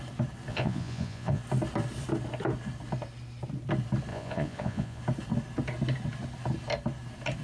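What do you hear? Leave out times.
Hand-cranked Brother drum carder turning with Targhee wool on its fine carding cloth, giving light irregular ticks and rustles.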